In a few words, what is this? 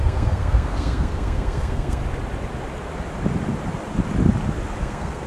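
wind noise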